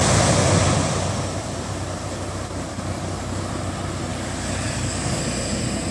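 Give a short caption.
Atlantic Ocean surf breaking on a sandy beach.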